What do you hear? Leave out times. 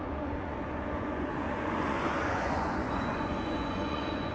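Double-stack intermodal freight train rolling steadily.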